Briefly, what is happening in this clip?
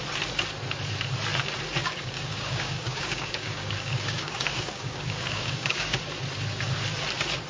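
Concrete mixer running steadily: a constant low motor hum under continuous rattling noise with frequent small knocks.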